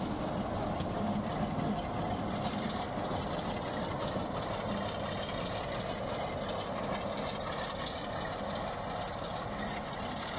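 Class 46 'Peak' diesel locomotive D182's Sulzer twelve-cylinder engine running as the locomotive rolls close past and draws away: a steady, heavy engine drone that eases off slightly near the end.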